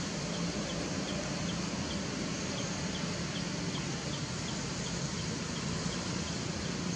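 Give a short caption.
Steady outdoor background noise.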